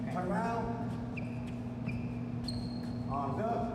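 Sneakers squeaking on a hardwood gym floor: three short, high-pitched squeaks in the middle, between bits of indistinct talk near the start and end, over a steady low hum.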